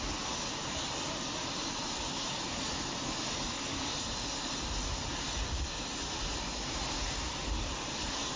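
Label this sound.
aircraft engine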